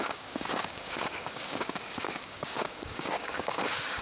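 Footsteps in fresh snow: a quick, uneven series of steps.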